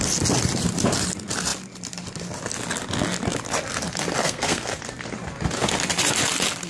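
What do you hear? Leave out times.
Gift-wrap and tissue paper crackling and crumpling as a present is unwrapped by hand. It comes in busy bouts with short lulls.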